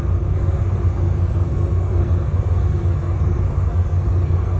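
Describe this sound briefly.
First Wessex double-decker bus 32329 under way, heard from inside the lower deck: a steady, loud, low engine rumble with a faint high whine above it.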